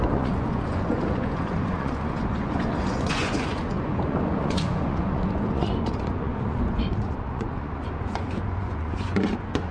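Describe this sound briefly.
A steady loud rumble of noise, with scattered knocks and clicks of fishing gear being handled and set down on concrete.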